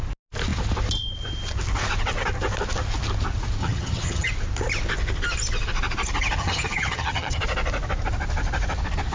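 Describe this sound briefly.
A dog panting.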